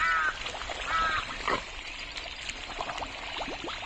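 Two short nasal animal calls, like quacks, about a second apart near the start, over the squelch and slosh of feet wading through thick pond mud.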